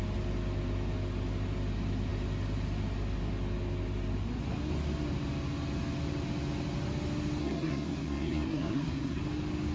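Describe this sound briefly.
Scania K230UB city bus heard from inside the passenger cabin: its 9-litre five-cylinder diesel engine running under way, with road and tyre noise.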